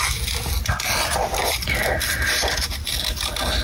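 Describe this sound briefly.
Small scissors snipping faintly through paper, many short irregular snips as the paper is turned.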